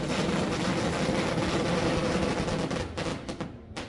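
A string of firecrackers going off in a dense, continuous crackle of rapid bangs. About three seconds in, it thins to a few separate pops, then ends with one last sharp bang.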